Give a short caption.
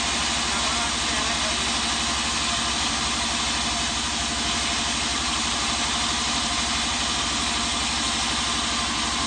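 Vertical band saw running steadily with the low hum of its drive.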